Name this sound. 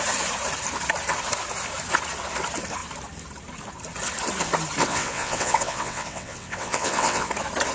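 fish splashing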